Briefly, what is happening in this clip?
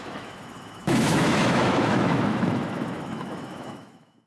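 Two 5-inch canister shells from a Black Cat Neon Diablo 24 firework cake.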